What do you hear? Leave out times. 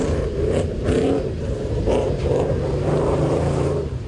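Off-road rally vehicle engine running and revving, its pitch rising and falling.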